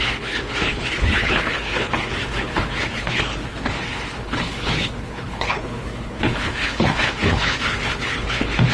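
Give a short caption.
Steam iron pushed back and forth over a cotton shirt on a padded ironing board, a rhythmic rubbing swish, with a few soft knocks as the iron is set down and shifted.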